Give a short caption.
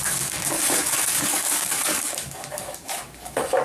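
Plastic packaging bag crinkling and rustling in irregular spells, along with paper and cardboard packing being handled, as a laptop's power cord is unwrapped. There are a few light knocks.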